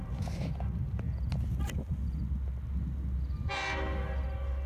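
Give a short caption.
Long Island Rail Road diesel locomotive's air horn sounding two long blasts, one short and one long over a steady low rumble: the standard grade-crossing signal of an approaching train.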